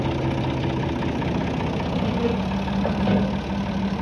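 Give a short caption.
Massey Ferguson 260 Turbo tractor's diesel engine running steadily while working a rear scraper blade.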